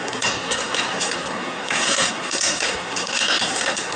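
Screwdriver tip scraping and clicking against a microwave magnetron's ring magnet and its sheet-steel frame while it is pried loose: a run of irregular short metallic clicks and scrapes.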